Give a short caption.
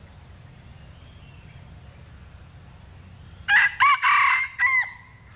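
Red junglefowl decoy rooster crowing.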